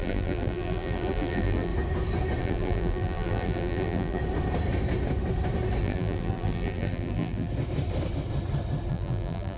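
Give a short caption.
Freight train cars (tank cars, covered hoppers and boxcars) rolling past at speed: a steady rumble of wheels on rail with clickety-clack over the joints and thin faint high tones from the wheels.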